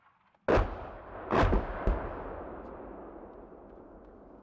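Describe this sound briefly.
Artillery shells exploding.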